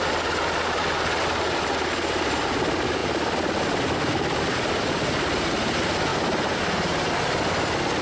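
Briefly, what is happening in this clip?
Military helicopter, a UH-60 Black Hawk, hovering: its rotors and downwash make a steady, loud rushing noise.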